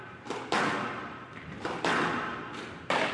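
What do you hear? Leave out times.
Squash rally on a glass court: repeated sharp hits of the ball off rackets and the walls, echoing in a large hall.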